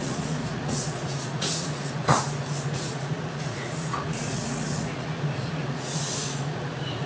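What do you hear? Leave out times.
A hair dryer running out of sight, heard as a steady, muffled low hum.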